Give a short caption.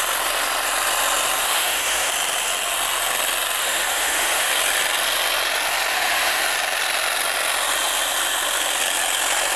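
Huter hedge trimmer running steadily as its reciprocating blades shear through thuja foliage, shaping the tree's top.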